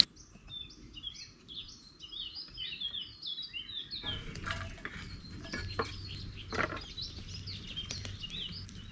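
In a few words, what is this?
crackling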